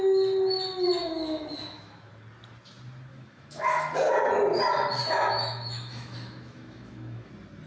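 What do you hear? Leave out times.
A dog howling in about five bouts, each starting with short barks and yips and ending in a long, steady howl that drops in pitch as it trails off.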